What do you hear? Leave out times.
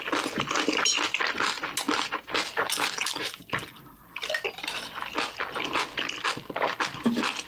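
Spoon stirring and mashing a sauced bibimbap of rice, radish salad, kimchi and tuna in a stainless-steel mixing bowl: a dense, steady run of wet squelches, clicks and spoon scrapes against the metal.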